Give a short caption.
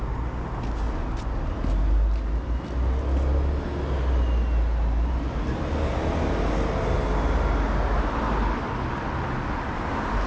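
Road traffic on a busy city street: cars and buses passing in a steady wash of engine and tyre noise.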